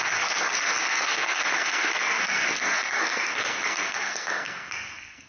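Applause from a small audience, the performers at the front clapping too. It starts at full strength and dies away near the end.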